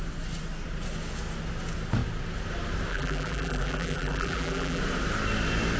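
Ring gas wok burner running at a steady low rumble as it heats an empty wok, with a single knock about two seconds in.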